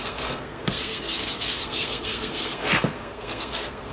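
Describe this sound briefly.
Ink blending tool's foam pad rubbed over paper in short repeated strokes, a hiss with each stroke and a few brief pauses: distress ink being worked into the paper.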